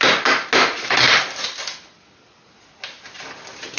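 Packaging being handled and unwrapped by hand: a quick run of sharp crackles and rustles in the first two seconds, then a brief pause and faint handling noises.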